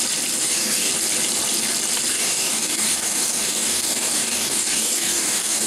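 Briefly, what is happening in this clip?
Bathroom faucet running steadily, its thin stream splashing onto the metal drain stopper of the sink.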